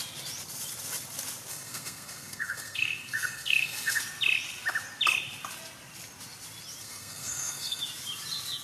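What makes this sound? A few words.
bird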